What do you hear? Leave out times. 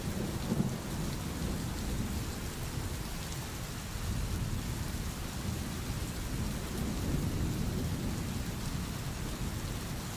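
Thunderstorm.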